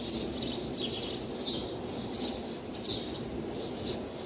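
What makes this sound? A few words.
stirring spatula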